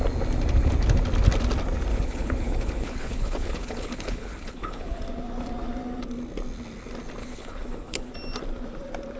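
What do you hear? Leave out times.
Mountain bike riding along a dirt trail: wind buffeting the microphone and tyres rumbling, with a steady humming tone that comes and goes and a few sharp rattles from the bike.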